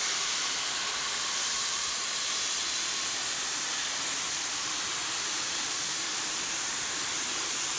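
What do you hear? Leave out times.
Steam locomotive No. 4 of the Manitou & Pikes Peak Cog Railway letting off a steady, loud hiss of steam.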